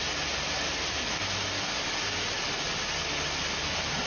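Waterfall rushing steadily, two streams spilling over a rock ledge into a plunge pool.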